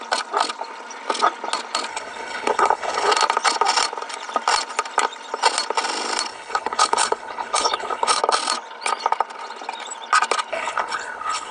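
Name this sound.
handling clicks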